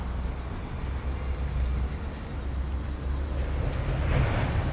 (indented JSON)
{
  "title": "Mt Royal Station, Cathedral St, Baltimore, MD, USA - Cicadas",
  "date": "2019-09-03 14:20:00",
  "description": "Cicadas that could not be seen, but heard. captured with Zoom H4N recorder.",
  "latitude": "39.31",
  "longitude": "-76.62",
  "altitude": "31",
  "timezone": "America/New_York"
}